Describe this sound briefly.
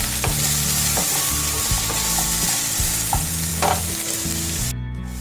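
Sliced onions and ginger sizzling steadily in hot oil in a non-stick kadai, with the scattered clicks and scrapes of a wooden spatula stirring them.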